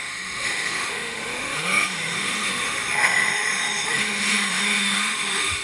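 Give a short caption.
85cc two-stroke motocross bike engine revving up and down again and again, the pitch climbing and falling with each throttle change. Wind rushes over the microphone throughout.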